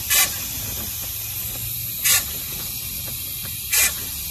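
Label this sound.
radiator leak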